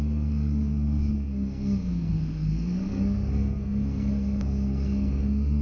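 Yamaha SuperJet stand-up jet ski's two-stroke twin engine running hard at high revs, its pitch dipping briefly about two seconds in and rising back.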